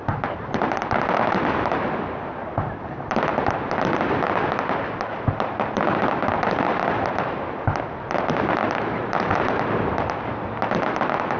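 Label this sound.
fireworks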